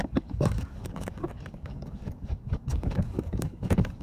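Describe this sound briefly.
Screwdriver and plastic centre-console trim around a manual gear lever: scattered clicks, taps and scrapes.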